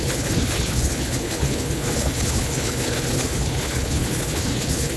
Sound effects > Natural elements and explosions
FRWKRec-Samsung Galaxy Smartphone, CU Sparkler Sparkling, Fuse Burning, Looped Nicholas Judy TDC
A sparkler sparkling. Could also work for a fuse burning. Looped.